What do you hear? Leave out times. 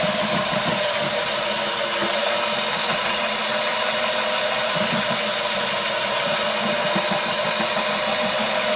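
Electric mixer running steadily at one pitch, its two beaters whisking pancake batter of flour, eggs and milk in a plastic bowl.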